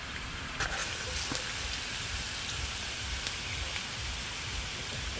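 Onions frying in oil in a steel pan on a portable butane stove: a steady sizzling hiss, with a few light clicks.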